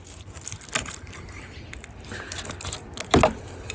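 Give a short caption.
Knife cutting into a whole salmon behind the head: small scraping and clicking sounds.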